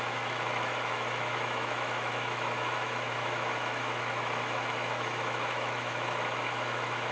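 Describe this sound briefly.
Metal lathe running steadily with a low hum as a carbide-tipped tool takes a turning pass on a small scrap-metal part.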